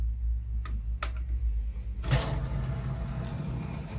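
Philips CD104 CD player's disc tray opening on its linear skate loading mechanism, driven by a freshly fitted loading belt: a couple of clicks about a second in, then a steady motor whirr from a little past halfway as the tray slides out.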